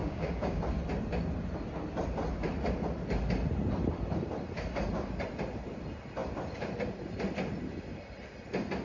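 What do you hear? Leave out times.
KE65 diesel locomotive hauling a container freight train across an old steel girder railway bridge.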